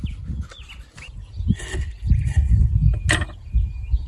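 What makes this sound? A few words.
wind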